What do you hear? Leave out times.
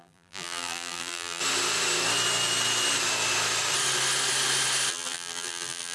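Cordless drill running with a 7/32 bit, boring a pilot hole through a metal post cap for a tech screw.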